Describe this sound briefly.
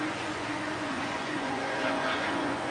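Outdoor background noise.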